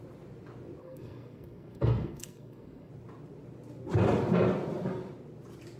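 Household knocks and bangs in a kitchen. There is a single knock a little over one and a half seconds in, then two louder bangs close together about halfway through, and a smaller knock near the end.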